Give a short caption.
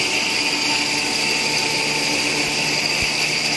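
Cast stretch film production line running: a steady mechanical hum and whir from its motors and roll drives, with several steady whining tones held throughout.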